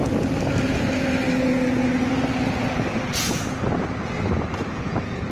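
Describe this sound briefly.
Road traffic heard from a moving two-wheeler: steady engine and tyre noise.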